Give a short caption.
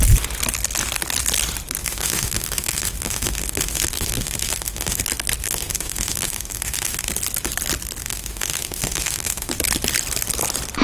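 Snowstorm ambience.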